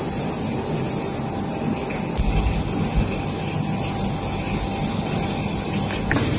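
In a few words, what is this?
insects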